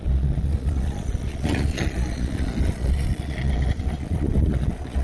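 Outdoor low rumble with wind buffeting the microphone, a brief rustle about one and a half seconds in and a low thump about four and a half seconds in.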